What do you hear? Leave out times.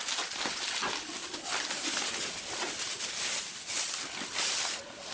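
Thin plastic bags crinkling and rustling steadily while a clear plastic clamshell pack of roll cake is handled and slid out of its bag.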